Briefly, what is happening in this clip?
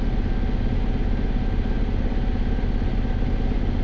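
Steady cabin drone of a Sikorsky S-92 twin-turbine helicopter in cruise, heard from inside the cockpit: a constant mechanical hum with several steady tones from the engines, gearbox and rotors.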